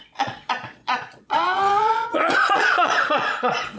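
A small group laughing hard: quick breathy, cough-like bursts of laughter, then a rising cry about one and a half seconds in and a louder, denser stretch of laughter after it.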